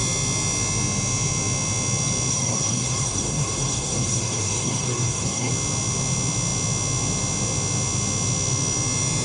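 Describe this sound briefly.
Small electric pump circulating water through an ultrasonic test tank, giving a steady low hum with a constant high-pitched whine held over it.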